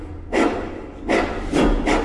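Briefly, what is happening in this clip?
Violins laid flat on a table, their wooden bodies and fittings rubbed by hand as an extended technique.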